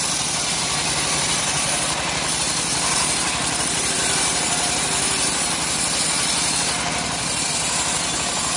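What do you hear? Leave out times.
Homemade engine-driven bandsaw sawmill running steadily while teak logs are fed through the band blade and sawn.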